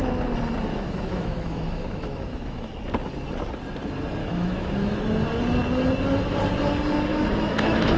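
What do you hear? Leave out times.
Quad bike engine running while riding.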